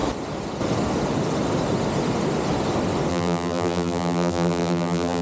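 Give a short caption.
Whitewater mountain creek rushing over rocks close by.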